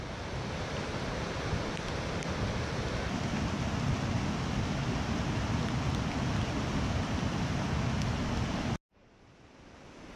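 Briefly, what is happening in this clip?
Steady rush of a swollen, muddy stream running fast after rain, with wind buffeting the microphone.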